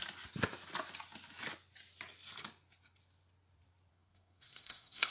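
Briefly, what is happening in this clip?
Hands unpacking a boxed RAM kit.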